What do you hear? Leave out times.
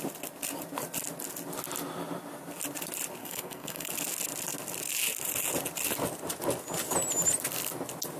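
Irregular crackling and scraping noises inside a moving car's cabin, in clusters, over a low steady hum.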